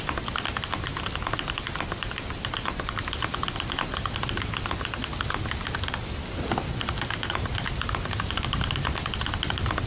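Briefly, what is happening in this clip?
Computer keyboard typing in quick runs of keystrokes over steady rain.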